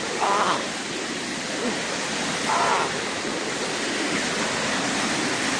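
Waterfall rushing steadily, close by. Two brief sounds stand out above it, about half a second and two and a half seconds in.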